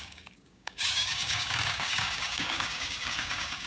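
A small battery-powered remote control toy car running, its motor and plastic gears whirring steadily as it drives across the floor. A short click comes just before the whir starts, about a second in.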